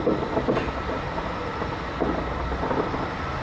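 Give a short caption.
Distant aerial firework shells bursting: an irregular run of muffled booms, several coming in quick clusters, over a steady background hum.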